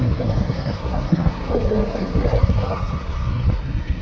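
Wind buffeting the microphone: a steady, loud low rumble, with faint voices mixed in underneath.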